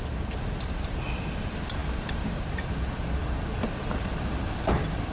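Small clicks and taps of screws, a spacer and hand tools against a carbon-fibre drone frame being assembled by hand, with one louder knock about four and a half seconds in, over a steady low rumble.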